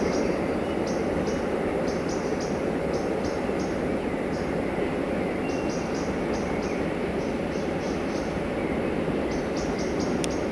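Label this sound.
insects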